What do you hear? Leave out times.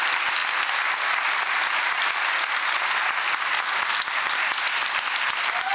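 Audience applauding steadily, a dense sustained clapping that fills the hall.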